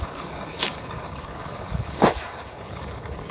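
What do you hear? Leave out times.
Skateboard wheels rolling on asphalt as the rider pushes along with one foot, the rumble fading as the board rolls away.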